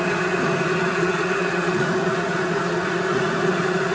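Mini metal lathe running at a steady speed under its retrofitted sewing-machine servo motor: an even mechanical hum with a steady whine.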